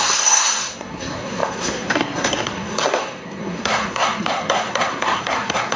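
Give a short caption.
Drill-driven paddle mixer stirring a bucket of thick compound.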